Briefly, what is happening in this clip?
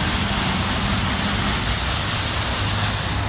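Ryko SoftGloss MAXX rollover car wash spraying water from its gantry nozzles over a car: a steady hiss over a low machine hum.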